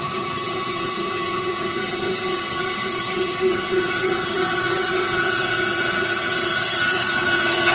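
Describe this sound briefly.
Hobby CNC router running.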